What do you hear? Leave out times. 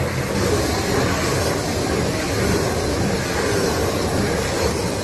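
Propane weed-burner torch running with a loud, steady rush of flame as it heats and shrinks plastic boat shrink wrap.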